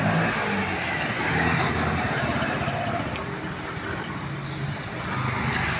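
Street traffic: a passing motor vehicle's engine hum and road noise swell about one and a half seconds in, ease off, then rise again near the end as another vehicle approaches.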